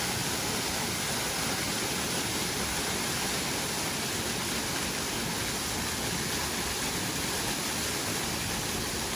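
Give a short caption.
Narrow waterfall pouring over a rock ledge into a pool, a steady rush of falling and splashing water.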